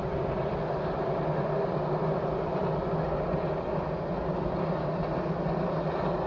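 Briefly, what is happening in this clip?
Air Tractor's turboprop engine running steadily on the ground, with an even low hum and no change in speed.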